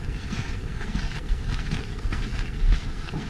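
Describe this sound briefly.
Running footsteps crunching on a sandy, gravelly trail, a quick irregular patter of strikes over a steady low rumble.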